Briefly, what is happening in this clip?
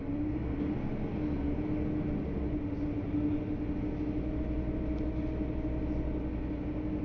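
Mercedes-Benz Citaro city bus running at a standstill.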